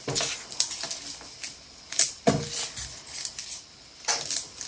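Fabric-covered paper pieces being handled and laid together on a cutting mat: soft, scattered rustles and taps, the strongest about two and a half seconds in.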